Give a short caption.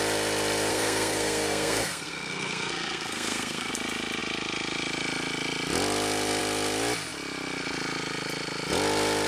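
Honda four-stroke brushcutter engine driving a pole pruner attachment. It idles.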